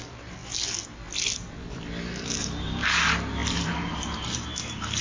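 Hands rubbing thick, wet masala paste over the skin of a whole fish on a banana leaf: a string of short wet smearing and scraping sounds, the loudest about three seconds in.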